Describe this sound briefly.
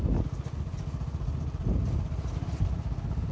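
Motorcycle riding along at a steady pace: the engine runs continuously under a heavy low rumble from the ride over a rough gravel road.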